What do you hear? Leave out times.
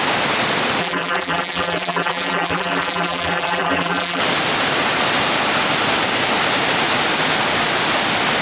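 Virginia Hawkins Falls, a waterfall cascading over rock ledges into a rocky stream.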